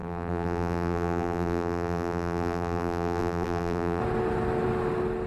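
Steady, loud drone of a ferry's car-deck machinery: ship's engines and ventilation, a dense rush with several fixed humming tones. It fades in at the start and fades out near the end.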